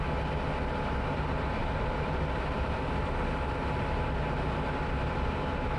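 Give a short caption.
Bus running at highway speed, heard from inside the cabin: a steady low engine drone with a constant hum and road noise, unchanging throughout.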